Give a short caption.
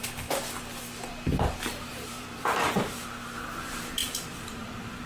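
Scattered light clicks, taps and knocks as a cardboard trading-card box and a clear plastic card case are handled and set down on a tabletop.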